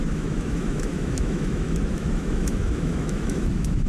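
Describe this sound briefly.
Steady deep rush of nearby river rapids, with a wood campfire crackling in sharp, irregular pops.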